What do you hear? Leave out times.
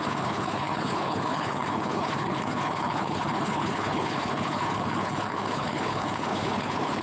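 Stationary single-cylinder diesel engine turning over unevenly after hand-cranking, with irregular knocks.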